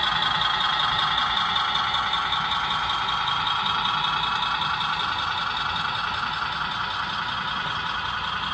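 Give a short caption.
Model freight train running on its track: the steady, rhythmic whirring of the model locomotive and the rolling wheels of its hopper cars.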